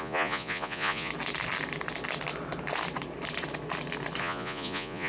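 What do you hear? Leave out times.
Plastic packaging of a Shopkins toy two-pack being worked open by hand: a busy run of short plastic crinkles, crackles and clicks.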